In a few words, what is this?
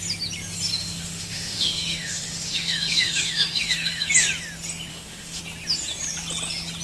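songbird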